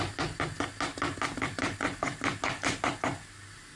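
A spoon stirring cocoa cake batter in a bowl, clicking against the side in a quick, even rhythm of about six strokes a second, then stopping about three seconds in.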